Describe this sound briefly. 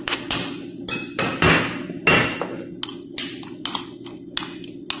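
Metal spoon clinking and scraping against a ceramic plate while stirring dry ground spices together.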